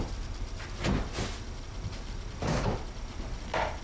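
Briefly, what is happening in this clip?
A handful of short knocks and clunks at irregular intervals.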